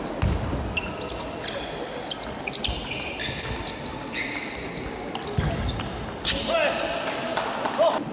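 Table tennis rallies: the ball clicks sharply and irregularly off bats and table. A few dull thumps are heard, and a voice shouts for a moment about six and a half seconds in.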